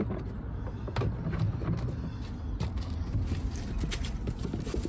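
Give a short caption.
Leather hiking boots stepping and scuffing on gritty asphalt.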